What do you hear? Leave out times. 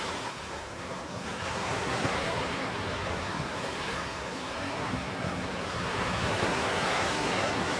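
Sea surf.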